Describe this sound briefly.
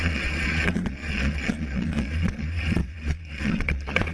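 Mountain bike riding fast over a rough, leaf-covered dirt trail, heard through a bike-mounted camera: a steady heavy rumble of wind and tyre noise, with scattered knocks and rattles from the bike over bumps.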